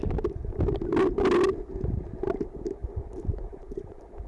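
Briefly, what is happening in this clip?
Camera microphone submerged in a stream: muffled rushing and gurgling of water against the camera, with a steady low hum and irregular knocks and bumps as it moves around under the surface.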